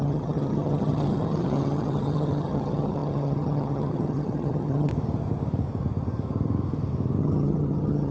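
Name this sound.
motorcycle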